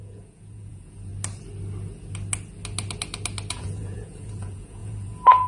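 Button clicks on an AnyTone handheld DMR radio's keypad as a disconnect code is keyed in: a few scattered clicks, then a quick run of about ten in the middle. Near the end comes a short beep, the loudest sound, under a faint pulsing low hum.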